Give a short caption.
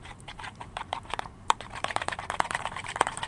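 Metal spoon stirring a thick, clumping white-glue slime mixture in a plastic bowl: a quick run of small clicks and scrapes of the spoon against the bowl.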